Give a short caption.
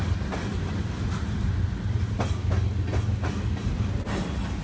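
Freight train of loaded covered hopper cars rolling past, with steel wheels clacking over rail joints against a steady low rumble.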